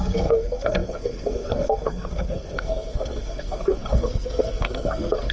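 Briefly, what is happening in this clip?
Underwater water noise picked up through a camera housing: a steady watery rush and gurgling with scattered sharp clicks and knocks.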